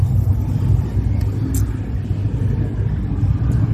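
A small engine running steadily at idle, a low even hum, with a couple of light clicks about one and a half seconds in.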